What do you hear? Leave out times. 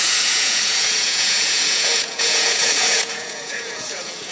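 FM radio static from a software-defined radio receiver in wide FM mode: a steady, loud hiss of an untuned or weak channel.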